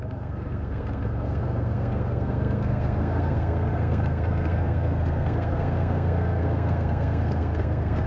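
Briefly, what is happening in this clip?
Off-road vehicle's engine running steadily while it drives along a rough dirt track, with light knocks and rattles over the bumps.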